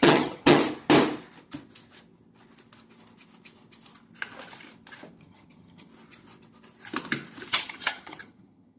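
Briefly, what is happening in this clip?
Hand socket ratchet clicking in several short runs as a 10 mm socket loosens the nut on a car battery terminal.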